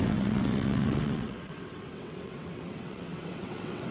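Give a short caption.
Diesel engine of a heavily loaded self-loader truck carrying a bulldozer, running loud as it drives past close by, with a motorcycle going past alongside.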